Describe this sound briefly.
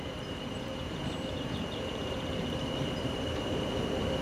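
English Electric Class 20 diesel locomotive approaching, its engine drone and a steady high whistle growing louder as it nears.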